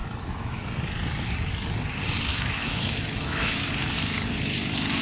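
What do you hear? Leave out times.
Yak-55M aerobatic plane's nine-cylinder M-14P radial engine and propeller in flight, loud and close.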